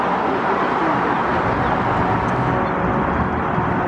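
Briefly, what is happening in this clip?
Classic cars cruising slowly past in a line: engines running and the steady noise of street traffic.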